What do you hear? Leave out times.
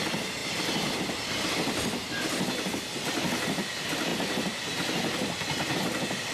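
Freight train container wagons passing at speed, their wheels crossing rail joints in a fast, rhythmic clickety-clack.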